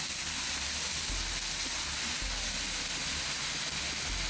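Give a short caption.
Beef rump steaks sizzling steadily on a hot ridged grill plate, an even hiss of fat and juices frying.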